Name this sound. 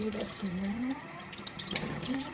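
water tap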